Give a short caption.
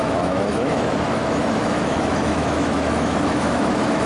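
Walt Disney World electric monorail train pulling into an indoor station: a steady hum and rumble that grows gradually louder, with a few faint clicks and snatches of background voices.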